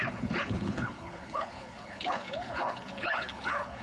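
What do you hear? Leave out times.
Dogs barking and yipping in short, irregular calls, one after another, with voices in the background.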